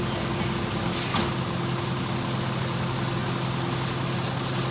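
Mack LE garbage truck's diesel engine idling steadily, with a short burst of air hiss from the truck's air system about a second in.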